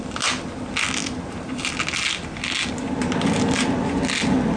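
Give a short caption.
Hands peeling a mandarin orange, the peel tearing away from the fruit in a run of short rasping bursts.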